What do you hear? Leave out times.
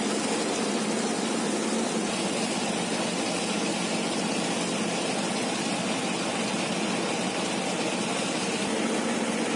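Belt-driven drum wheat thresher running steadily while wheat bundles are fed into it: a loud, continuous mechanical drone with a steady low hum.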